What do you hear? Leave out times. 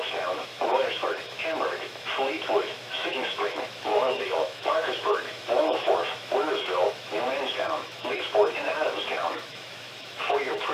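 Automated NOAA Weather Radio voice reading a severe thunderstorm warning over a weather radio's small speaker, thin and cut off in the highs.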